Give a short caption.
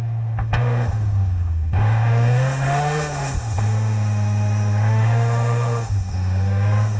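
Onboard sound of a 500 HP Mitsubishi Lancer Evolution X's turbocharged 2.0-litre four-cylinder driven hard on a snowy track. The revs climb and drop again and again through gear changes and lifts.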